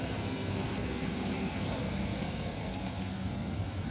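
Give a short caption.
Northern Class 156 Sprinter diesel multiple unit pulling out of the station, its underfloor Cummins diesel engines running under power with a steady low drone.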